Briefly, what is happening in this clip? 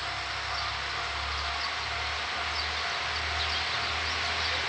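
Tango Explorer KTR 8000 series diesel train approaching slowly, its low engine rumble and wheel noise growing steadily louder. Faint short high chirps sound throughout.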